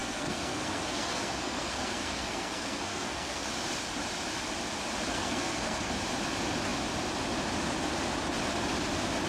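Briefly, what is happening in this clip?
Heavy ocean surf surging and breaking through a narrow rocky inlet: a continuous rush of churning white water that swells louder each time a wave drives in.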